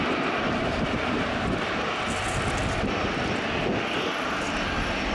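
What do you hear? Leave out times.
Jet engines of an Airbus A320-214 (CFM56) spooling up to takeoff power.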